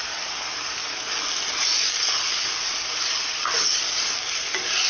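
Pork pieces sizzling in oil in an earthenware clay pot. A wooden spoon starts stirring them about two seconds in, and the sizzle grows louder, with one light knock of the spoon.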